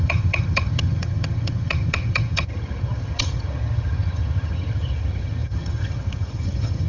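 Kitchen knife slicing carrot on a wooden cutting board: crisp, even knocks about four a second, with a short break in the middle. After about three seconds they stop, and there is a single click followed by a low steady rumble.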